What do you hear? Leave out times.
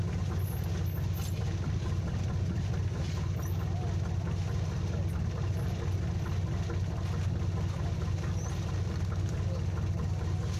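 Fishing boat's engine running steadily at idle, a constant low hum.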